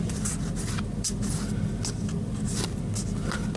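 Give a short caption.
Trading cards being handled and slid one past another in the hand: a few soft, scattered flicks and taps over a steady low hum.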